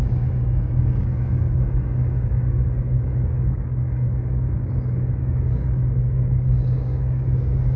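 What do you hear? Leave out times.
A car being driven: a steady low rumble of engine and road noise.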